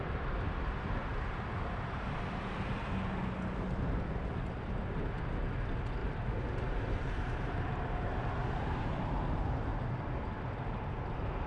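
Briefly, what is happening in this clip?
Steady wind rush and road noise from a moving vehicle.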